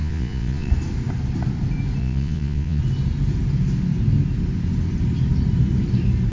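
Road traffic rumbling close by, with a vehicle engine's hum growing louder about four seconds in. A few faint, short, high chirps sound above it.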